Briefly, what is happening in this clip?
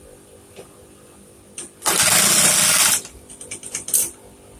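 Industrial sewing machine driven by a clutch motor under the table.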